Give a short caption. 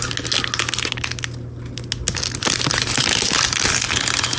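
Plastic foil wrapper of a Topps baseball card pack being torn open and crumpled by hand.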